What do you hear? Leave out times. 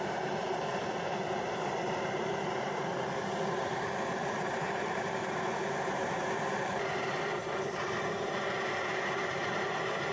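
Handheld gas torch burning steadily with an even rushing hiss as its flame heats rusted steel.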